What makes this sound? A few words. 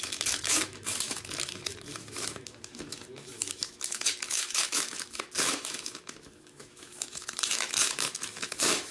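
card pack wrapper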